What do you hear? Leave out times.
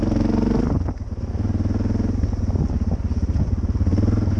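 Single-cylinder Suzuki dual-sport motorcycle engine running along a rough dirt trail, its revs rising and falling with the throttle over a constant low rumble.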